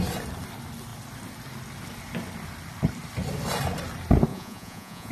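Metal spatula stirring keema and bitter gourd in a stainless steel pot over the flame, with a steady sizzle from the pot. A few knocks and scrapes of the spatula against the pot, the loudest about three and four seconds in.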